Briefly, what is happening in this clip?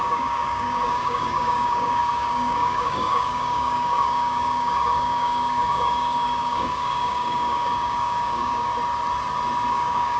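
JICCODA 10-watt diode laser engraver running while it etches markings into a steel parallel, giving a steady whine with a fainter machine hum underneath.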